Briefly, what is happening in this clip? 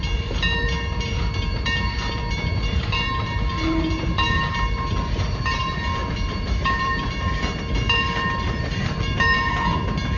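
Narrow-gauge passenger cars rolling across a road grade crossing with a low steady rumble.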